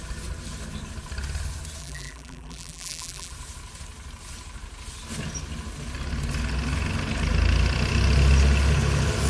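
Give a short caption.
Tractor engine driving a front-mounted wheat reaper, running steadily and growing louder as it comes closer through the standing wheat.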